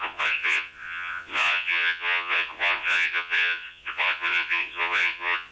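A person talking continuously with a narrow, telephone-like sound.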